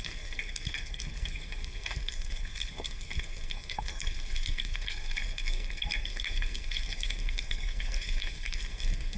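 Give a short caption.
Underwater ambience: a steady, dense crackle of tiny clicks over a low rumble.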